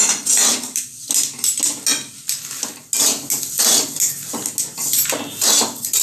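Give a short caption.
Metal spatula stirring semolina in a metal wok of hot oil, roasting it for upma.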